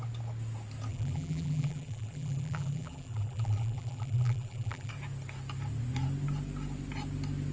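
Light, irregular clicks and taps from a small wooden cup being tapped over a metal pan, over a steady low hum that steps up in pitch about a second in and again about six seconds in.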